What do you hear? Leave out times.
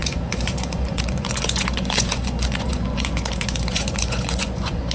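Clear plastic bag crinkling and crackling in irregular bursts as handmade soap bars are slipped into it and the bag is folded closed. A steady low hum sits underneath.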